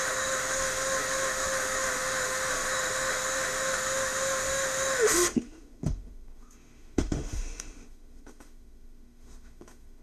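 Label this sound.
drill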